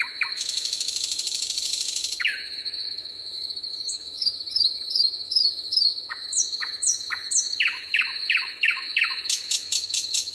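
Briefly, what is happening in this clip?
Birds chirping and trilling in many short calls and rapid note series over a steady, high insect trill.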